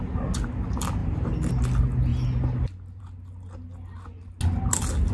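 Close-miked mukbang eating: chewing and biting a hotdog with small crunchy clicks, a quieter stretch, then a loud crunchy bite into an okra pod about five seconds in, after which the sound cuts off suddenly.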